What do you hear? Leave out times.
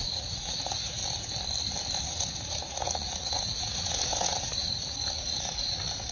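Pink smoke firework hissing steadily as it pours out smoke.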